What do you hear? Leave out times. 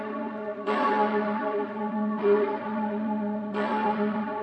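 A large swinging church bell, a 1957 Bochumer Verein cast-steel bell tuned to A-flat, ringing alone.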